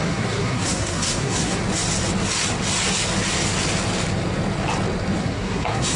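White wrapping material being handled and rustled in a series of swishes, with a short sharp tap about five and a half seconds in, over a steady low hum.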